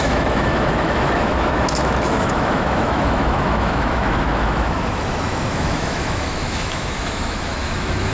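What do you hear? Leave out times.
Road traffic passing on a multi-lane road: a continuous rush of tyre and engine noise that swells and fades as vehicles go by.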